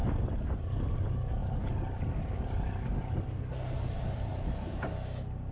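Party boat's engine running with a steady low hum, wind buffeting the microphone, a few sharp knocks, and a hiss lasting under two seconds from about three and a half seconds in.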